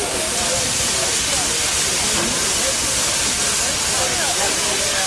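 Santa Fe 3751, a 4-8-4 steam locomotive, standing at rest and hissing steam steadily, with the chatter of a crowd around it.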